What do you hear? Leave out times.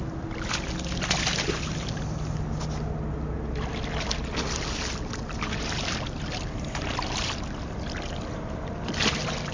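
Water splashing and sloshing in repeated bursts as a hooked striped bass thrashes at the surface beside a kayak, over a steady low hum.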